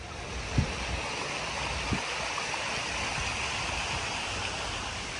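Water running over a shallow outdoor water feature, a steady rushing, with two dull thumps about a half and two seconds in.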